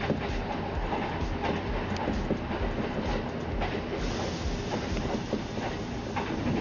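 Kintetsu electric train heard from inside the car while running at speed, its wheels clattering over rail joints with a steady rumble underneath. The sound cuts out briefly near the end.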